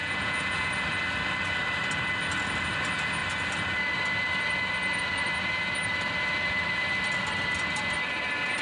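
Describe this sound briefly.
Tractor pulling a potato planter, running steadily.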